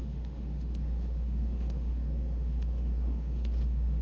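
Steady low background hum, with a few faint light clicks as resistor leads and wire are handled and twisted together.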